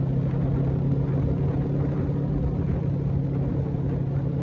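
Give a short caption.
Yamaha V-Max motorcycle's V4 engine running at a steady cruise, its drone holding one pitch.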